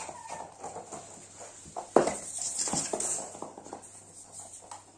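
Corgi puppy playing with a plush toy on a hard laminate floor: claws tapping and scuffling, with one sharp knock about two seconds in.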